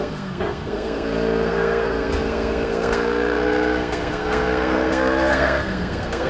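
Sport motorcycle's engine pulling hard under acceleration, its pitch climbing steadily, with a brief dip in revs at a gear change about half a second in and again around five and a half seconds in.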